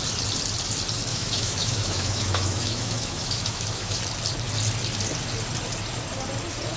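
Chicken wings deep-frying in a pan of hot oil: a steady sizzle with small crackles, over a low steady hum.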